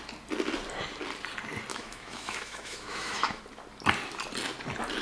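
Close-miked eating: soft wet chewing of a chili cheese sausage dog and crisp crunches of potato chips being bitten, with the sharpest crunch about four seconds in.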